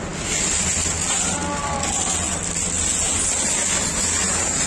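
Cat chewing dry kibble: irregular crunches over a steady outdoor hiss.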